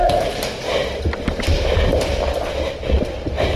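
Large lugged rubber tire rolling and being shoved over a concrete floor: a low rumble broken by frequent knocks and bumps.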